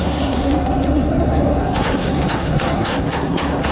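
Garbage truck's diesel engine running with the hydraulics working as the rear hopper's sweep cylinders swing the packer blade back: a steady drone with a hum and whine. From about two seconds in, a string of rattling clicks is heard over it.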